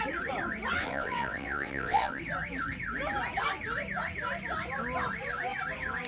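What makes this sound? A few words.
car alarm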